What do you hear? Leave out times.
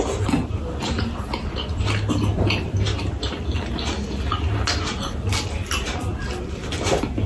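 Close-miked chewing and biting of pizza: a run of short, irregular mouth clicks and crunches over a low steady hum.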